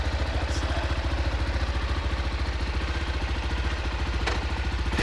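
Husqvarna Vitpilen 701's big single-cylinder engine idling with steady, even firing pulses. A brief louder burst comes near the end.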